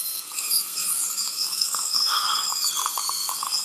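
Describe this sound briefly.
High-speed dental handpiece with a bur cutting a shoulder into a front tooth for a crown. Its high whine dips and rises again and again as the bur is loaded and eased off the tooth.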